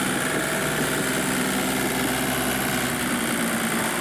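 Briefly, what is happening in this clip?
Small Kubota tractor's diesel engine running steadily while it pulls a rotary tiller through flooded paddy mud.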